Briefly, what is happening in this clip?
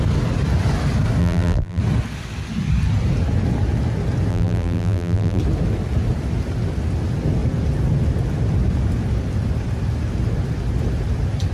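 Steady heavy rain.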